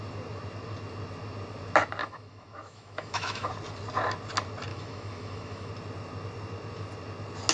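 A few sharp clicks and taps of small paint bottles, jars and a brush being handled on a tabletop, the loudest about one and a half seconds in and a cluster in the middle, over a steady low hum.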